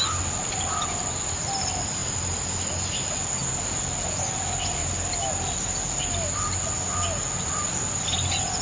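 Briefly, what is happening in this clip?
Steady high-pitched insect trill, with short bird chirps and calls scattered over it.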